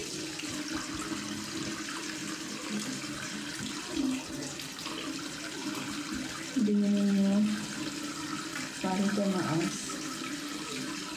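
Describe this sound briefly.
Water running steadily from a tap into a bathroom sink as a soaped face is rinsed with the hands. A few brief voice sounds come through it.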